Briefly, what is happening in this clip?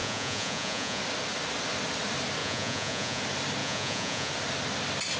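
Steady rushing noise with a low hum from the gas burner heating the domed tawa under a thin roti.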